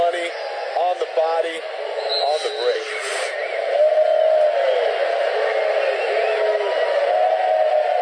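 Voices talking over the television broadcast, sounding thin and tinny with no low end, with a steadier run of voice or crowd sound in the second half.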